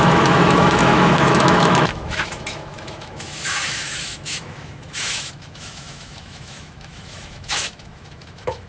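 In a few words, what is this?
forge blower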